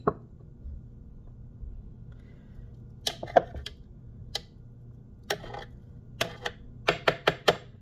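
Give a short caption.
Metal measuring spoon scooping mushroom powder from a jar and tapping against the plastic bowl of a food processor: a string of sharp clicks and clinks in small clusters.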